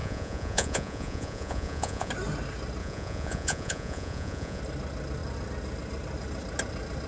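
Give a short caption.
Scattered sharp metallic clicks and taps of hand tools working on a bus's brake caliper and pads during a brake pad change, over a steady low engine hum like a vehicle idling.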